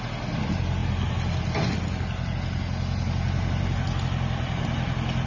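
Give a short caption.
Forest tractor's engine running steadily under load as it crawls over rough ground.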